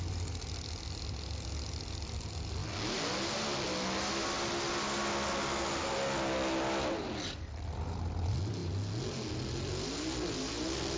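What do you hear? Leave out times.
Top Doorslammer drag cars' V8 engines idling with a low rumble.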